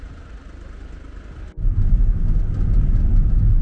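Low, steady motor-vehicle rumble of engine and road noise, which breaks off for an instant a little under two seconds in and comes back much louder and deeper.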